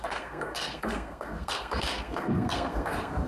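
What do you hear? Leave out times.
Table tennis being played in a sports hall: the ball clicks and taps off the bats and table in quick runs during rallies, with pauses between points.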